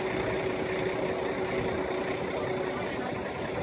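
Truck engine idling steadily, with a faint steady hum over it.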